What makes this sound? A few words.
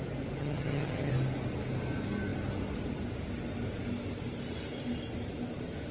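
train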